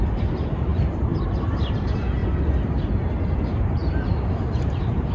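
Steady low hum of city traffic with a few short, high bird chirps scattered through it.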